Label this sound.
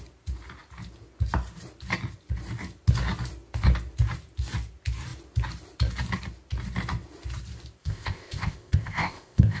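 mortar and pestle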